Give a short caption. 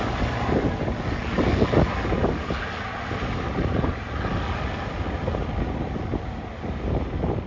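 Passenger airliner engines running as the plane passes.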